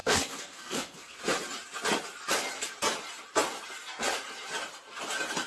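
A wire birdcage being crushed flat under repeated jumps and stomps: about ten crunching, clanking hits of bending metal wire, each followed by a brief rattle.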